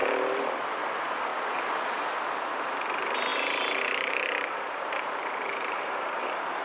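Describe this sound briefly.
Street traffic at a city intersection: cars driving past one after another, their engine and tyre noise swelling as each goes by, heard from a car stopped at a red light.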